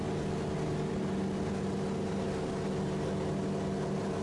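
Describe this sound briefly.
Helio Courier's geared six-cylinder Lycoming GO-480 engine and propeller running steadily in cruise flight.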